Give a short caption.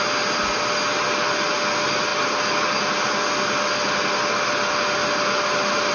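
Portable upholstery spot cleaner running steadily: its suction motor drones with one steady tone over a hiss, and the hand nozzle on the hose draws the cleaning liquid back out of the recliner's fabric.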